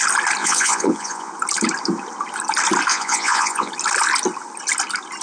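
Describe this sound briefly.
Water splashing and trickling gently in small, irregular splashes that slowly fade away.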